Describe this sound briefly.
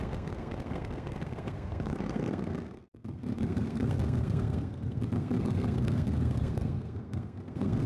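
Fireworks display: a dense rapid-fire barrage of crackling and popping with loud booming bursts.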